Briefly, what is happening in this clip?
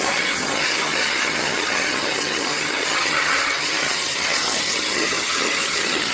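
Handheld steam cleaner jetting steam through the fins of an air conditioner's evaporator coil: a steady, continuous hiss.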